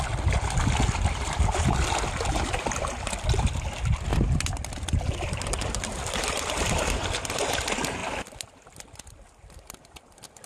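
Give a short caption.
Wind buffeting the microphone over water lapping against a rocky shore.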